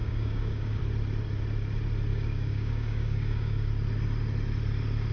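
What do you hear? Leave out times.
Kawasaki Z900's 948 cc inline-four engine pulling steadily in fourth gear on the move.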